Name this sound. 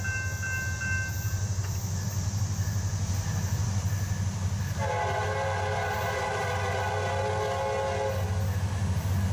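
train horn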